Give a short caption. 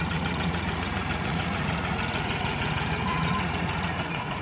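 Sonalika DI 750 tractor's diesel engine running while it drives and manoeuvres with a loaded soil trailer.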